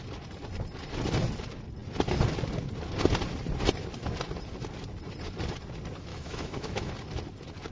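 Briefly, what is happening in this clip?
Fabric of an ice-fishing tent rustling and flapping in gusty wind, with irregular knocks and crackles.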